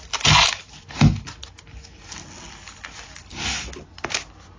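Foil trading-card booster packs crinkling as they are handled and set down on a desk mat, loudest about half a second in, with a sharp knock just after a second and a few light taps near the end.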